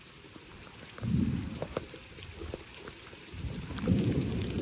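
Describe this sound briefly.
Heavy thunderstorm rain falling steadily, with close drops ticking and splashing. Low rumbles swell and fade several times.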